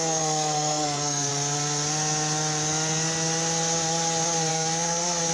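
New Stihl MS170 two-stroke chainsaw at full throttle, cutting through a log. The engine note sags slightly about half a second in as the chain bites, then holds steady.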